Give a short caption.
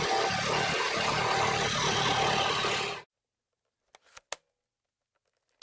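Scroll saw running, its fine blade cutting through a carved wooden panel.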